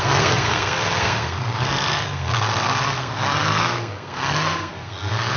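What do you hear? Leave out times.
Several demolition derby trucks' engines revving hard, their pitch rising again and again as they accelerate and dropping back between runs, over a constant rumble of engine noise.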